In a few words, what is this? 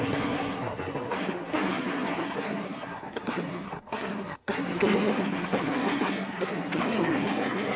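gunfire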